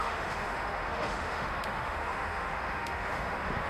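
Outdoor ballfield crowd noise: faint distant voices of players and spectators over a steady low rumble, with a thin steady high tone. Two sharp clicks, about two and three seconds in.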